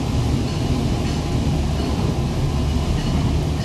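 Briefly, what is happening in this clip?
Steady factory noise of an electroplating line: an even, dense rushing hiss over a low hum, with no change in level.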